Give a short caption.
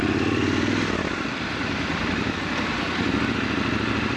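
Triumph Scrambler 1200 XC's 1200 cc parallel-twin engine running under way in traffic.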